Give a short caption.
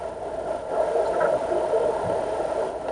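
Underwater ambience in a deep diving pool: a steady hum of the pool's machinery heard through the water.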